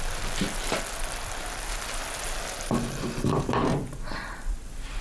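Oil and water boiling in a new stone pot on a stove, a steady sizzling hiss: the pot is being cured so that it will not crack in cooking. About three seconds in, a few sharp knocks of stone on stone as its heavy carved stone lid is set on.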